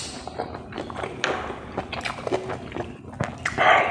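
Close-miked chewing of fried pork and rice, with many small wet mouth clicks. Near the end, a denser rustle as fingers work the rice on the plate.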